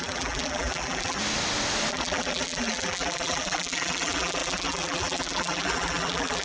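Steady outdoor rushing noise with no distinct events, swelling slightly around the middle.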